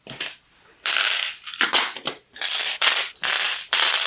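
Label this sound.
LEGO pieces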